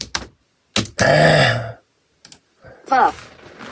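A man's voiced, breathy sigh lasting under a second, starting about a second in. Before it come a few faint clicks, and a short, soft hesitation sound follows near the three-second mark.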